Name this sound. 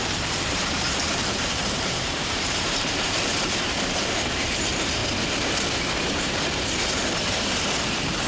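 freight train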